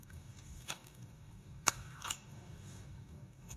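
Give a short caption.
A few short, sharp clicks and light taps over a low hum as almond paste is scraped by hand into a kadai of hot ghee.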